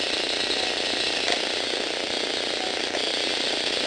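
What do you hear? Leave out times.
Lego Technic 8294 excavator's electric motor and plastic gear train whirring as the arm moves.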